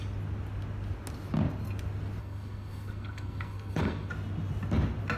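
Parts of a Flair 58 lever espresso maker knocking and clicking against each other and the table as they are handled and fitted together: five short knocks, the loudest about three and a half and four and a half seconds in.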